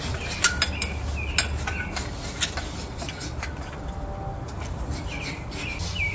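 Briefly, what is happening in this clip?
A brush scrubbing a barbecue grill grate in a tub of soaking water.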